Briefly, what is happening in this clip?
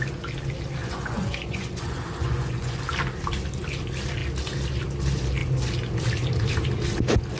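Tap water running and splashing over fruit held under it and onto a plastic fruit basket in a plastic sink as the fruit is rinsed by hand.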